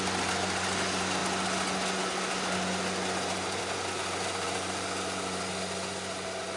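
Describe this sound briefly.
Kubota combine harvester's diesel engine and machinery running steadily under load while cutting rice.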